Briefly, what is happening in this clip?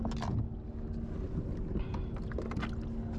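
Irregular knocks, bumps and clicks on a plastic fishing kayak as a gaffed kingfish is brought aboard and handled on the deck, over a low rumble of wind and water.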